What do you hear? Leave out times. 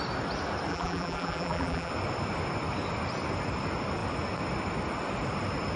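Steady outdoor background noise, an even rushing hiss.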